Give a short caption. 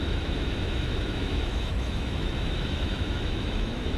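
Dragonfly ultralight's engine and propeller running, with air rushing past the open seat.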